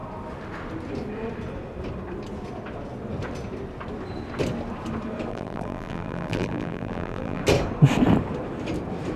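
Wire rack of a built-in dishwasher being handled and adjusted: scattered light clicks and rattles of metal and plastic, with a louder clatter of several knocks about seven and a half seconds in, over a low murmur of background voices.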